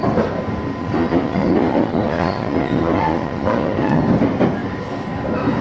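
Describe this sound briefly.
285-series Sunrise Express electric sleeper train running, heard from inside the carriage: a steady rumble of wheels on rail with a constant high hum.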